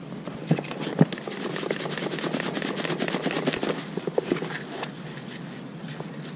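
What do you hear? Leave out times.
Hands mixing and rubbing fish-feeding groundbait in a bait bowl.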